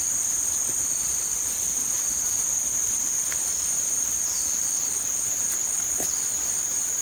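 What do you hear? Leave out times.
Insects trilling faintly in dense vegetation: a steady high-pitched buzz.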